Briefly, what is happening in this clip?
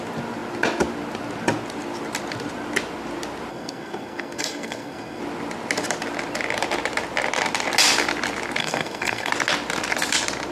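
Stiff clear plastic blister pack being pried apart and handled by hand to free a 2x2 puzzle cube: irregular sharp cracks, clicks and crinkles as the plastic flexes, with a few louder snaps.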